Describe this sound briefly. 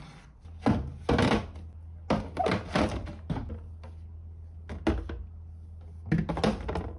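Food storage containers and bottles being handled and set down, giving a string of irregular knocks and clunks.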